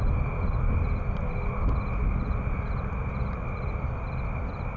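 Crickets chirping faintly in an even, repeating rhythm over a low, steady background rumble.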